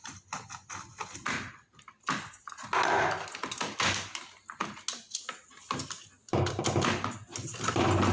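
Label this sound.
screwdriver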